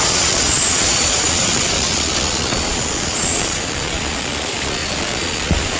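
Steady outdoor woodland background hiss with no clear single source, broken once by a brief knock about five and a half seconds in.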